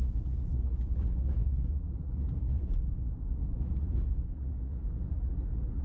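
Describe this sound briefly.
A car driving: steady low road and engine rumble.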